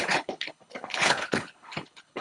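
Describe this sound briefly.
Kittens scrambling and playing on a rug and cardboard scratchers: irregular scratchy rustles, scuffs and crackles.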